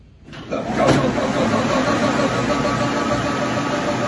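Wattbike indoor trainer's fan flywheel spinning up under a hard out-of-the-saddle effort: a rushing whir that swells about half a second in, then holds loud and steady with a faint hum running through it.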